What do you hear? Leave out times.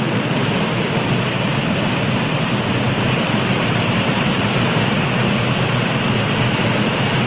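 Steady rush of a jungle river pouring over small waterfalls and rock ledges.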